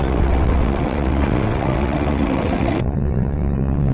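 Steady rumble and noise of a road or rail vehicle in motion. The sound turns abruptly duller about three seconds in.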